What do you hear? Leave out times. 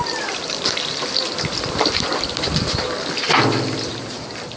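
Wet, freshly plucked chicken carcass being handled, with faint drips and small wet clicks.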